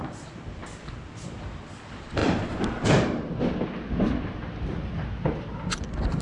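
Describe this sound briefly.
Fireworks going off.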